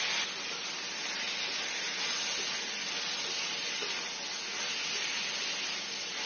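Chopped tomatoes sizzling in hot oil in a steel kadai as a steel spatula stirs them: a steady hiss, a little louder in the first half-second after they go in.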